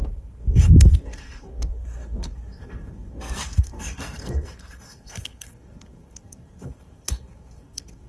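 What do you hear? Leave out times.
Small flathead screwdriver prying and scraping around the plastic gearbox housing of a Life-Like pancake motor, with scattered sharp plastic clicks and low handling bumps.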